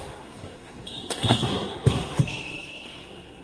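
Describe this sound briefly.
Badminton rackets striking a shuttlecock in a doubles rally.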